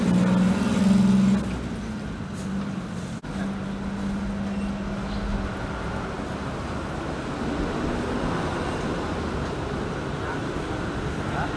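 Street traffic noise: a steady hum of passing and idling motor vehicles, with an engine drone that comes and goes.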